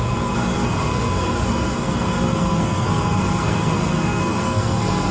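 Steady background machine hum with several steady tones in it, and a few faint clicks near the end.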